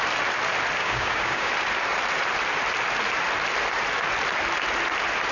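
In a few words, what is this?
applause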